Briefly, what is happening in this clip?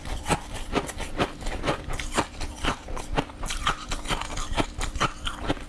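Close-miked biting and chewing of a crumbly green powdered sweet, a dense, unbroken run of crunchy clicks and crackles.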